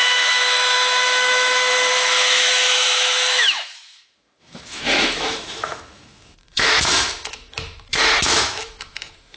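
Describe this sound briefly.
Router with a small roundover bit running at full speed as it rounds over a square edge of AZEK PVC trim.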